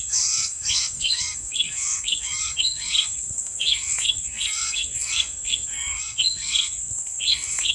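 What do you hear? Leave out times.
Common iora (sirtu/cipoh) calls played from an MP3 lure to draw in wild ioras: a fast, unbroken run of short repeated chirping notes. A steady high-pitched whine runs behind them.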